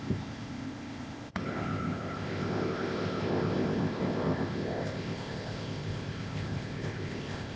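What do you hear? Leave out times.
Freight train wagons rolling past on the adjacent track.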